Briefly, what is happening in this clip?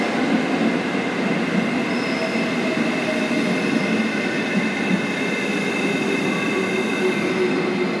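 E653 series electric train pulling slowly into a station platform and slowing to a stop, with a steady rumble and high, steady squealing tones from the wheels and brakes.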